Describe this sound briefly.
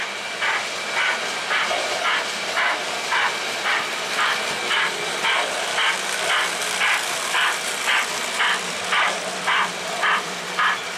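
Lionel O-gauge model freight train running steadily.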